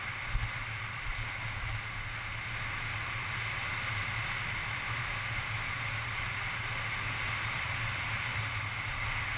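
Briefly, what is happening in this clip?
Steady wind rush on a GoPro HD's microphone as a mountain bike speeds down a paved road, mixed with tyre noise on the asphalt.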